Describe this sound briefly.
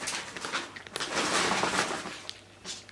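A cat crunching dry kibble.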